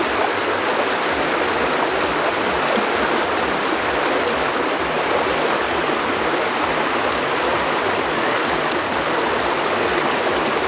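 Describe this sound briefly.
Shallow river rushing over rocks and a low rock ledge in small rapids, a steady rush of water.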